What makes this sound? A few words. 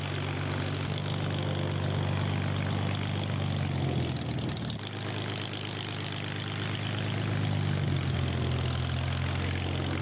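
aircraft engine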